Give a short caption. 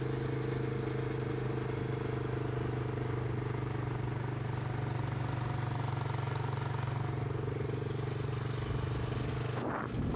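Motorcycle engine running at a steady pitch.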